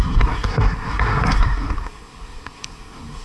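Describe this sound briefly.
The decaying tail of a logo-intro boom.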